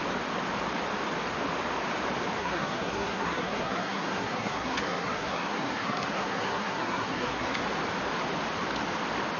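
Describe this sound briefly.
Shallow rocky trout stream rushing steadily over a riffle and small rapids: an even, unbroken water noise.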